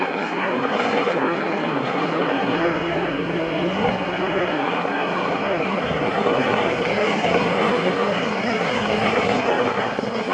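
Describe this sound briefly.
Jet engines of Blue Angels F/A-18 Hornets, loud and steady.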